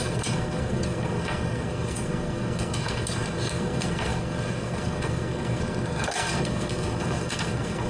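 Small clicks and taps of wires and plastic connectors being handled inside the opened metal chassis of a Zimmer ATS 2000 tourniquet unit, with a sharper click near the start and a louder brief scrape about six seconds in, over a steady low hum.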